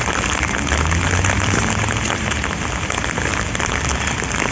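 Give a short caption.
Steady rain falling on the ground and on the pond, with many separate drop hits heard close by.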